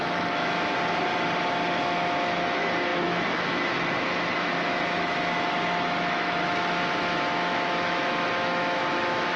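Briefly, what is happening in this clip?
Steady industrial din of a hydraulic forging line.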